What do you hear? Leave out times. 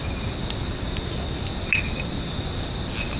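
A steady chorus of night insects, with a few sharp pops from a campfire.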